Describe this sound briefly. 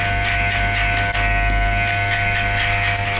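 Electric hair clippers running with a steady buzz.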